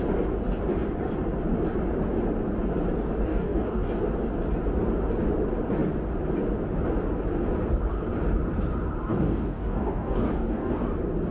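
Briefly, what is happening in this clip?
St. Petersburg metro train running, heard from inside the passenger car: a loud, steady rumble of wheels on rails that never lets up.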